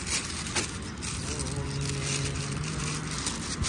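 A plastic carrier bag crinkling and rustling as a hand digs through it, over a steady rumble of road traffic. A vehicle's engine hum rises and holds from about a third of the way in until near the end.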